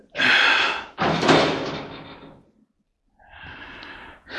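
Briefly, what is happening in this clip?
A man's breathy exhales and sighs, four or five in a row with short gaps.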